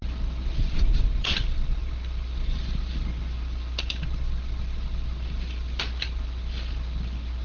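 Computer mouse button clicks, several in quick pairs, the loudest about a second in, over a low steady hum; the first moment is dead silence before the sound cuts in.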